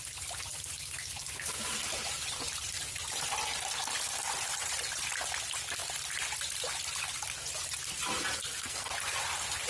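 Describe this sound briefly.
Water splashing and trickling in a shallow tank crowded with live deshi catfish as they thrash and are scooped out with a plastic scoop.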